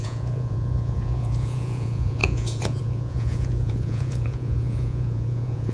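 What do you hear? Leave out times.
Steady low room hum with a few small clicks.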